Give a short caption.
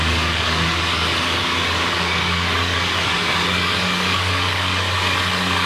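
Massey-Harris 44 tractor engine running hard under load while pulling a weight-transfer sled, a steady low drone.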